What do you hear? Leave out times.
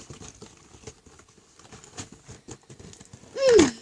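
Cardboard toy box being handled and worked out of its outer packaging: light taps, scrapes and rustles.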